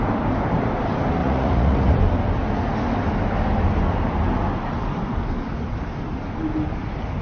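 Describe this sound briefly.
City street ambience with road traffic.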